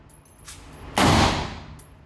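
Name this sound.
rifle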